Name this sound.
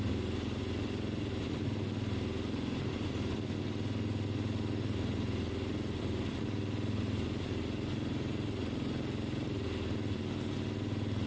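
motorcycle engine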